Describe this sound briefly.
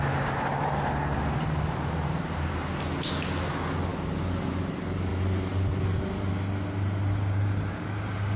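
Road traffic: a steady low rumble of car engines.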